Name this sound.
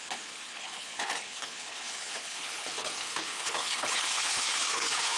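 deep frying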